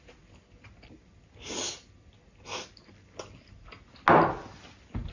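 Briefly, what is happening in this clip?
A man eating rice from a bowl with chopsticks.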